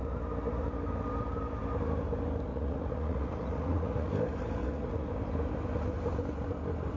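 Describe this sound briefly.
Motorcycle engine running steadily at low, even speed, heard from the rider's seat in slow street traffic.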